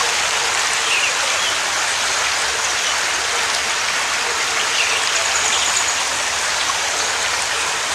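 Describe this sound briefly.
Shallow river flowing and rippling over rocks, a steady rushing of water.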